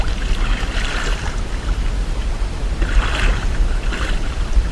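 Sea water splashing and sloshing at a boat's side as a hooked fish splashes at the surface, swelling louder twice, over a steady low rumble.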